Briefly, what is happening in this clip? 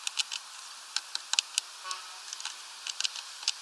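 Irregular sharp taps and clicks, often in quick clusters, of a great tit pecking and hammering at sunflower seeds on a bird-feeder tray, over a faint steady hiss.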